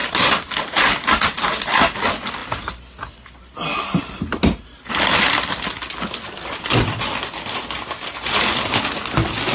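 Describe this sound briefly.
Terra Sahara bioactive soil substrate poured from its bag into a glass tank: a dense, rapid patter of soil and grit landing.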